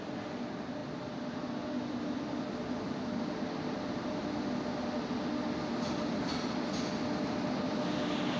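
An electric locomotive drawing a passenger train slowly into the platform: a steady rumble and hum that grows louder as it approaches, with a few clicks from the wheels about two-thirds of the way through.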